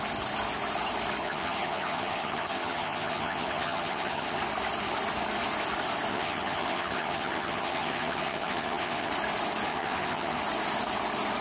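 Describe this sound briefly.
Steady rain falling on an asphalt-shingle roof and its gutter: a continuous hiss of water.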